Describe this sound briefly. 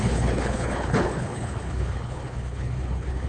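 A train running past.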